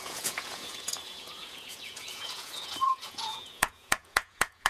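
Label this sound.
knife batoning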